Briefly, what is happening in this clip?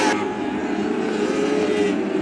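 Several lightning sprint cars racing on a dirt oval, their engines at high revs, the pitch rising and falling as they go through the turns.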